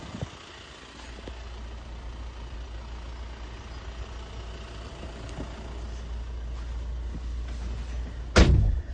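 A van door shutting about half a second in, then a steady low rumble inside the cab, with a loud thump near the end.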